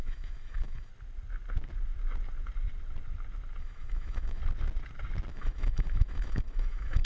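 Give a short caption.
Mountain bike descending a dirt trail, heard from a camera worn by the rider: a steady low wind rumble on the microphone with constant rattling and knocks from the bike and camera jolting over roots and rocks.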